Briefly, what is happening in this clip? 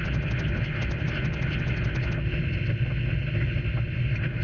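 Steady wind buffeting and road rumble on a bicycle-mounted camera riding along a paved path, a loud continuous low rumble with faint scattered ticks from the bike and mount.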